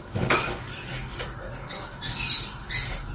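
Black peppercorns dry-roasting in a nonstick frying pan over a gas flame, giving faint scattered clicks and crackles, with short high bird chirps in the background.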